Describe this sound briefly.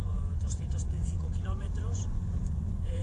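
Steady low rumble of a car's engine and tyres heard from inside the cabin while driving, with a few brief snatches of the driver's voice.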